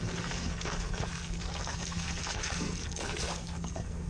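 A large hooked porgy (scup) splashing at the water's surface as it is played to the kayak: a string of irregular splashes.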